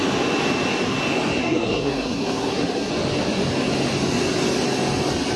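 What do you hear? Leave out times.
Steady loud machinery noise of a PVC cling film extrusion line running.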